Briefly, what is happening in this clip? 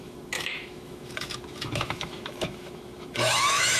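A few faint clicks.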